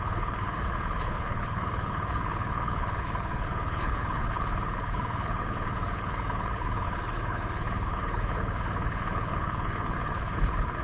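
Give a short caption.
An engine running steadily at idle, an even hum that does not change.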